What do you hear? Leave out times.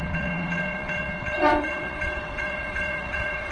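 Level crossing bells ringing steadily with a regular beat while a V/Line N class diesel-electric locomotive approaches, its rumble building.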